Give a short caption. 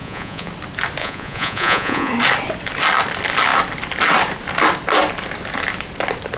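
Shiny foil wrapper of a trading card pack being torn open and crumpled by hand.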